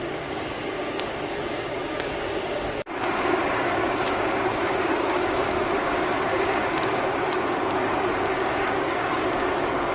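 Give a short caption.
Air-blown charcoal fire in a brick trough forge, heating a katana blade for hardening: a steady rushing roar full of crackles and popping sparks. It grows gradually.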